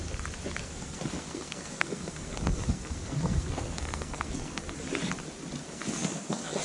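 Steady rain with wind buffeting the microphone: a low rumble that swells and fades, scattered with small ticks of raindrops.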